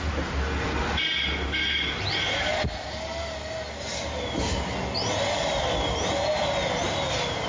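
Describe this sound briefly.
Inflated latex balloons squeaking and rubbing as they are pressed against one another and the frame pole.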